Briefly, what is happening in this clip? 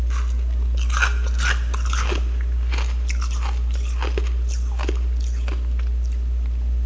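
Freezer frost being bitten and chewed: a long run of crisp, irregular crunches over a steady low hum.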